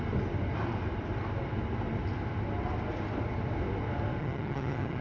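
Steady, fairly loud rumbling background noise with no clear pattern, heaviest in the low range, and a short sharp click near the end.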